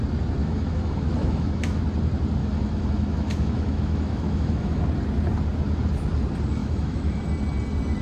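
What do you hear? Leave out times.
Steady low hum of a vehicle running.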